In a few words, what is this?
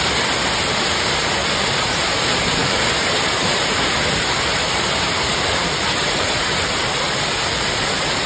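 hailstorm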